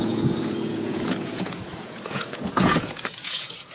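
A car door being shut with a single loud thump about three quarters of the way in, followed by keys jangling as the driver settles into the seat.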